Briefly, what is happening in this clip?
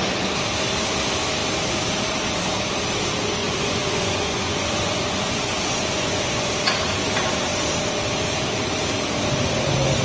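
Single-screw, twin-die-head blown film extrusion line running: a steady machine noise with a faint constant hum.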